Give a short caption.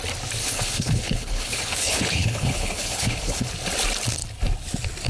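Creek whitewater through class II rapids, rushing and splashing close around a kayak, with many short, sharp slaps and knocks.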